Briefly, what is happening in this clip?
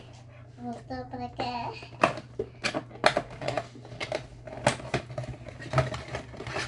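Small white cardboard product boxes and their packaging being handled and opened: scattered taps, scrapes and rustles, with quiet voices now and then.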